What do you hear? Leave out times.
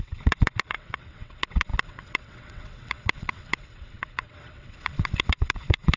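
Santa Cruz Nomad mk2 full-suspension mountain bike descending a dry dirt trail: tyres running over dirt and gravel under a steady low rumble, with many sharp rattles and knocks from the bike over bumps.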